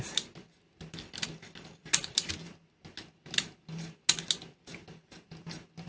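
Plastic gear train of a National VCR tape mechanism turned anticlockwise by hand, clicking sharply and irregularly about three to four times a second as it is wound toward its eject end position.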